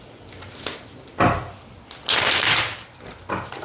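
A tarot deck being shuffled by hand: a short burst about one and a half seconds in, a longer and louder one just past halfway, and a lighter one near the end.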